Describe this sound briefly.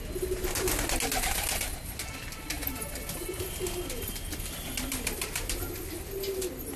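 A flock of domestic pigeons cooing: many short, low coos, overlapping and repeating throughout. A few brief louder bursts of noise break in.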